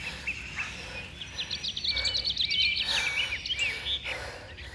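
Small birds chirping, with a dense run of quick short chirps and sliding notes in the middle, over a faint steady low background noise.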